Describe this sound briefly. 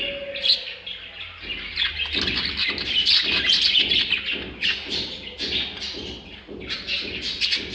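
Budgerigars chattering.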